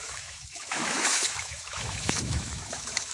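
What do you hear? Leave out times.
People wading through a shallow creek: irregular splashing and sloshing of water around their legs and feet as they step.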